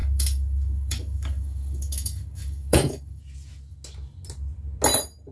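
Scattered light metal clinks and taps of small bolts and a hand tool being handled, with two louder knocks, one a little past halfway and one near the end, over a steady low hum.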